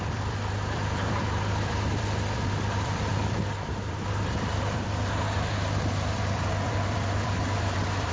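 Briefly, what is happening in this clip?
Soybean thresher and the tractor driving it, running steadily while dry soybean plants are fed in.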